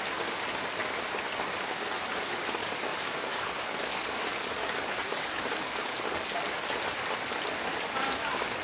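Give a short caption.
Steady rain falling on corrugated metal roofing: a dense, even hiss with many scattered sharper drop ticks.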